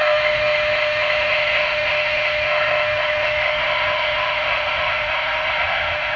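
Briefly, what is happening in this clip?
H0 model train running on the layout.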